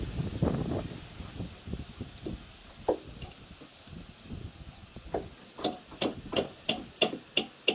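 Hammer tapping a nail over into a hook under the eave: a couple of single taps, then a quick run of about seven sharp strikes near the end.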